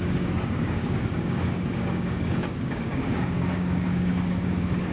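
Engine-room machinery of the steamboat Natchez running loudly and steadily while the boat is under way, a low steady hum over a dense mechanical noise.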